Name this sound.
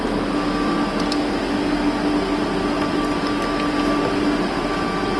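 machine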